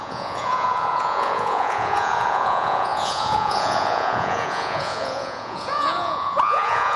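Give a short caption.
Basketball game on a hardwood gym floor.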